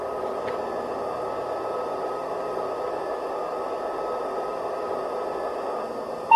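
Massoth eMotion XLS sound decoder in an LGB model of the RhB Ge 6/6 I 'Crocodile' locomotive, playing a steady hissing hum for the standing engine. About six and a half seconds in, a loud whistle blast sounds: it slides up slightly, then holds for just under a second.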